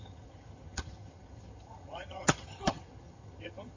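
Beach volleyball struck by players' hands and forearms during a rally: a sharp smack about a second in, then two more in quick succession a little past halfway. Brief shouts come between the hits.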